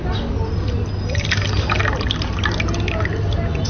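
Wet squelching and dripping of a hand squeezing grated coconut in warm water in a bowl, pressing out coconut milk. The squelching is busiest from about a second in until past the middle.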